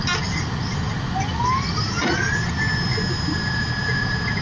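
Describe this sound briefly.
Computer optical drive spinning up the disc a file is being opened from.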